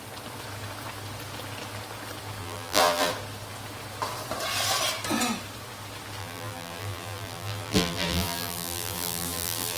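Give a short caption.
Taro and leaves simmering and sizzling in a wok over a steady stove hum, with a few bursts of kitchen clatter.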